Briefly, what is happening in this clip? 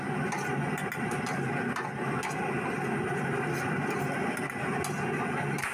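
Two steel spoons clinking and scraping against a large flat steel pan as sweet corn is tossed with masala, in many short, irregular clicks over a steady engine-like hum.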